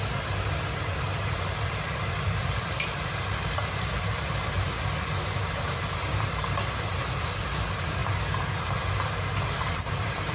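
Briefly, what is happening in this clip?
A spatula scraping and tapping in a wok while salted egg yolk is mashed into a bubbling cream sauce.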